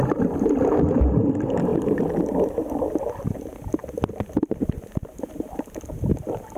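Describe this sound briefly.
Muffled underwater noise from a camera held below the surface.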